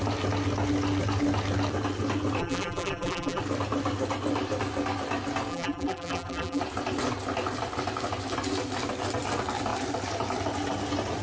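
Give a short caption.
Electric meat grinder running steadily under load as it grinds ice cream bars and pushes them out through the cutting plate: an even motor hum with a fine crackle over it.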